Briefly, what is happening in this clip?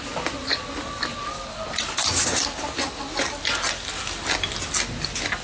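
Close-up eating sounds: chewing and sharp clicks from chopsticks and food.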